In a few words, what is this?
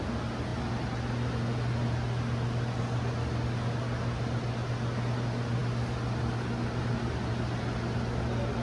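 machine hum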